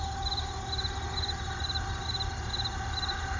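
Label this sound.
crickets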